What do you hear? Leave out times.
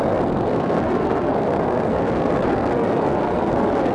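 Loud, steady rush of air and buffeting on the onboard camera of a SkyCruise 2400 RC plane in flight, an even roar with no clear pitch that holds throughout.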